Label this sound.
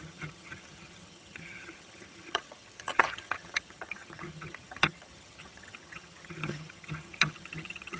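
mountain bike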